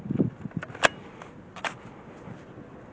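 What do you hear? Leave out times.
Scattered light clicks and knocks as a socket and a cordless impact wrench are handled.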